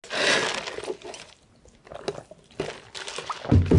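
Mouth sounds of eating Buldak spicy stir-fried noodles, close to the microphone. A noisy stretch of about a second near the start is followed by scattered chewing smacks and clicks.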